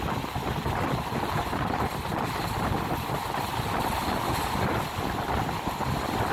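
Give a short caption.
Passenger train running along the track: a steady rumble with irregular clattering from the wheels and coach.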